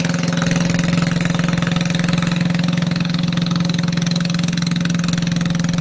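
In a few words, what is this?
engine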